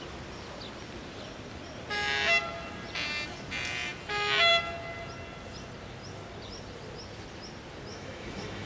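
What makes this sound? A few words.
train horn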